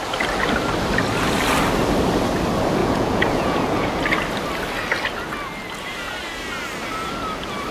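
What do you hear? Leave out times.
Ocean surf breaking against a seawall and washing over the promenade.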